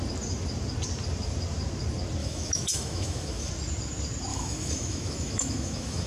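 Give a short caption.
A steady, evenly pulsing insect trill over a low background rumble, broken by short shrill squeaks.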